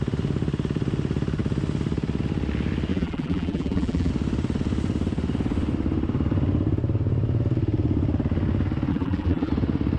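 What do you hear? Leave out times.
Motocross bike's single-cylinder engine idling steadily, close by.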